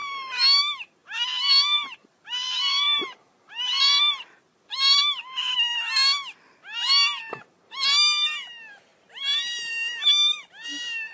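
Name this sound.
kitten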